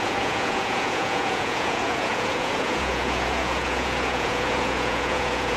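Heavy rain pouring onto a clay-tile roof and running off the tile edges as a steady, dense rush of splashing water.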